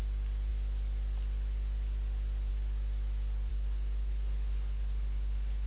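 Steady low electrical hum with a few even overtones, unchanging throughout.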